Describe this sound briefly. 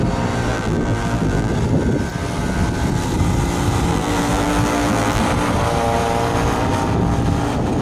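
Paramotor (powered paraglider) engine and caged propeller droning overhead in a steady, pitched hum.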